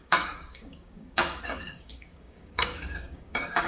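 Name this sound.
cutlery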